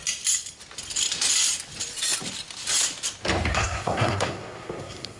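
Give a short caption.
Silver cutlery clinking and rattling in repeated handfuls as it is gathered up.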